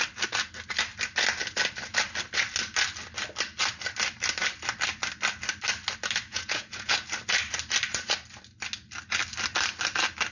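Disposable black pepper grinder twisted back and forth by hand, its grinding head clicking rapidly and steadily, with a brief pause about eight and a half seconds in.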